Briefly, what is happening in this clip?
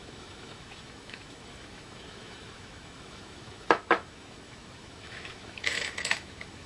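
A person eating a cinnamon roll: quiet chewing and mouth sounds over a steady hiss, broken by a few sharp clicks and taps.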